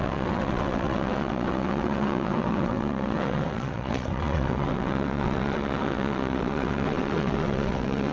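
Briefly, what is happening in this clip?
JCB backhoe loader's diesel engine running under load while the front bucket pushes and levels soil, its revs rising and falling several times.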